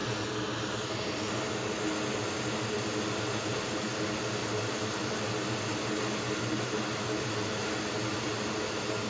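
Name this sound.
fan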